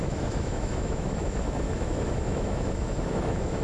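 Steady wind rush from the onboard camera of a fixed-wing RC plane in flight, with a faint high whine running throughout.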